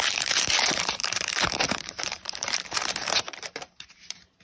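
Foil wrapper of a Yu-Gi-Oh booster pack crinkling and tearing as it is pulled open by hand without scissors. The crackle dies away after about three and a half seconds, leaving a few faint ticks.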